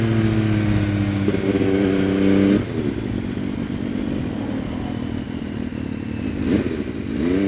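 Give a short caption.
MV Agusta Dragster 800 RR's three-cylinder engine through a Fresco Trio Corse exhaust with dB-killer, heard from the rider's seat. It pulls hard with the pitch climbing, steps down sharply at each of two quick upshifts, winds down and drops in level as the throttle closes.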